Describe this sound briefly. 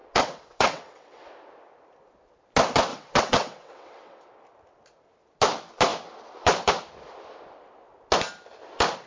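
Pistol fired in rapid strings of two to five shots.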